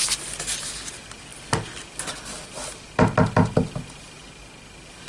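Clear acrylic stamp block knocking onto a Memento ink pad as the rubber stamp is inked: one knock, then a quick run of about six taps a little over two and a half seconds in, and two more near the end.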